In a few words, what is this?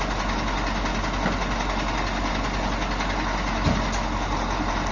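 engine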